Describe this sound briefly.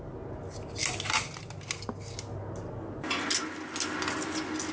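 A string of metal clinks and knocks from steel parts and tools being handled, over a low steady hum.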